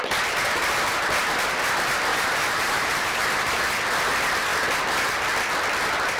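Audience applauding a speaker at the close of a talk. The applause breaks out all at once and holds steady and loud throughout.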